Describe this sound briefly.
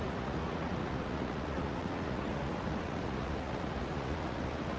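Whitewater of the Spokane River pouring over a dam spillway and churning through rapids: a loud, steady rush of water that does not let up.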